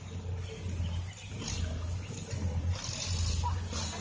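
Low, steady engine rumble of a loaded six-wheel dump truck driving slowly along a dirt road, with a faint hiss over it; the rumble swells near the end.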